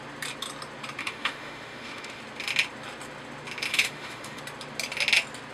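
Tin snips cutting thin sheet metal: several short runs of crisp snipping clicks as the blades close, about a second apart.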